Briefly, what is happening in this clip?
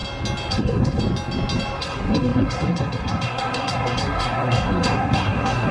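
Metra diesel locomotive and bilevel passenger cars approaching and passing, the engine running loudly as it nears, with several tones sliding slowly down in pitch as it goes by. A bell rings at a steady beat while the locomotive passes.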